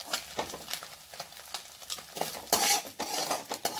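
Slotted steel spoon scraping and clinking against an aluminium kadai while scooping fried scrambled egg out of the oil, with a louder run of scraping about two and a half seconds in.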